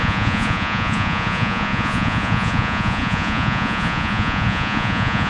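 John Deere Turbo 7720 combine running steadily while harvesting soybeans: a loud, even drone of the diesel engine and threshing machinery.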